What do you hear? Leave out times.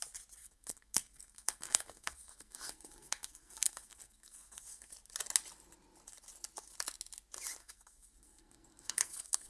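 White packaging wrap being peeled and crumpled off a new remote control: irregular spurts of crinkling and small tearing crackles.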